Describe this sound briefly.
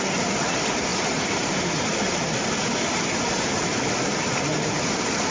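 Steady rushing of a shallow river flowing over a rocky bed and small rapids.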